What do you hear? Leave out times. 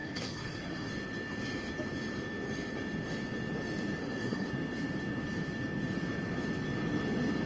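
CN freight train cars rolling through a grade crossing.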